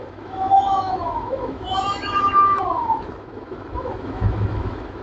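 A cat meowing off-camera: a short faint call, then a rising-and-falling meow, then a longer, louder meow a little after one and a half seconds in that drops in pitch at its end.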